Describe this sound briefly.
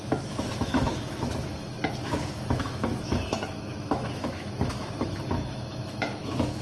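Wooden spoon stirring raw chicken pieces through thick masala in a steel karahi: irregular soft knocks and scrapes of wood against the steel pan, with squelches of the wet mixture.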